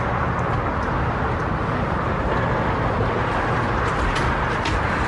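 Steady background ambience, an even low hiss with no distinct source, with two faint clicks near the end.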